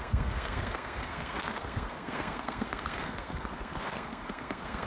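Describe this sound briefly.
Footsteps crunching through several inches of fresh, untrodden snow, a steady walking rhythm of soft crunches.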